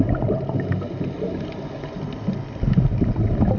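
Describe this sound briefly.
Underwater sound of a scuba diver breathing.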